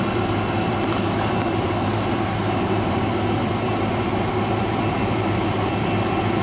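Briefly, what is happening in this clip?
Boeing 767's Rolls-Royce RB211 turbofan engine heard from inside the cabin during taxi, a steady whine over a low rumble.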